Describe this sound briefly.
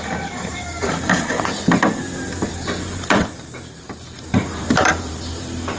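Scattered sharp clicks and knocks, a dozen or so at irregular intervals, from hands working a pickup's plastic front grille loose from its retaining clips.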